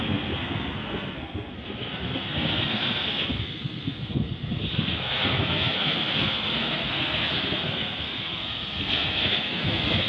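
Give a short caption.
Sea surf breaking and washing up a sandy beach.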